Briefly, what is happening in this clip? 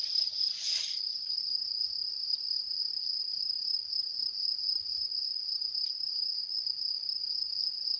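Meadow insects chirring in one steady, high-pitched, unbroken trill.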